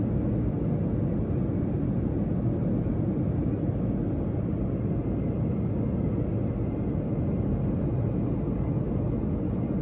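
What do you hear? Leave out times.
Steady low noise inside an airliner's passenger cabin: the even drone of engines and air, unchanging throughout.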